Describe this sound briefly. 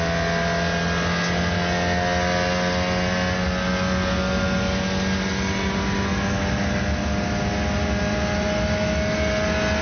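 Opel Kadett GSI 2.0 four-cylinder engine, built for the track with a 4-into-1 header and no air filter, heard from inside the stripped cabin as the car is driven hard on the circuit.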